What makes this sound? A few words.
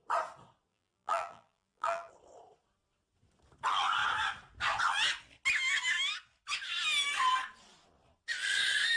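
cat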